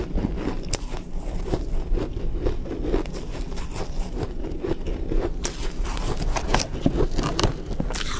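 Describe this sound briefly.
Close-miked crunching and chewing as frozen purple balls are bitten and eaten.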